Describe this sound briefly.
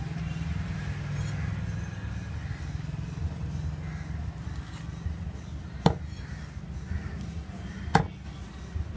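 Large broad-bladed chopping knife chopping dove meat and small bones on a wooden chopping block: about nine sharp single chops at uneven intervals.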